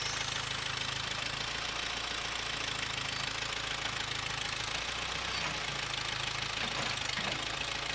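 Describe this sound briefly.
Tractor-loader backhoe's diesel engine running steadily while the bucket digs out a muddy trench.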